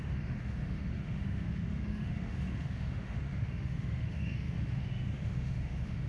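Steady low rumble of background noise, with faint short high chirps about every second or so.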